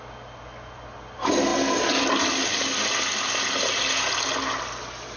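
Crane toilet flushing: a sudden rush of water begins about one and a half seconds in, runs loud for about three seconds, then dies away near the end.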